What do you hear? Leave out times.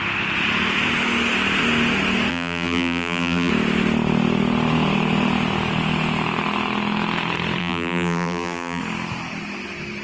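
Road traffic passing, a steady rush of vehicles.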